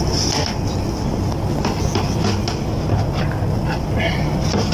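Large kitchen knife slicing a baked pizza in a metal baking tray: scattered light clicks and taps as the blade cuts through the crust and meets the tray, the loudest about four and a half seconds in.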